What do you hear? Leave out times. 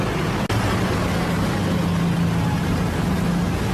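Steady street traffic from motorcycles and cars passing on a city road, with a continuous engine hum under the noise of passing traffic.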